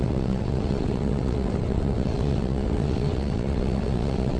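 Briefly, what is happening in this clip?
Steady low roar of jet aircraft in flight, engines and rushing air, with a faint steady hum in it.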